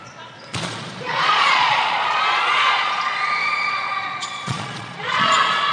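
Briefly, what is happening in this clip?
Volleyball rally on an indoor court.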